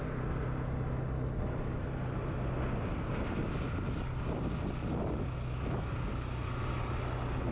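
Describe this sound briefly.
Steady running noise of a moving vehicle, with a low engine hum and road and wind noise, heard from on board while travelling along the highway.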